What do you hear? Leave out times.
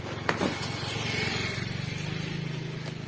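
A motor vehicle engine passing.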